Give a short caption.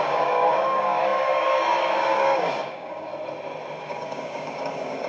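Drag race cars' engines at full throttle down the strip, rising slowly in pitch.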